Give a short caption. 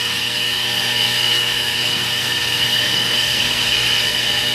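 Electric angle grinder running steadily on steel, an even high whine over a low hum.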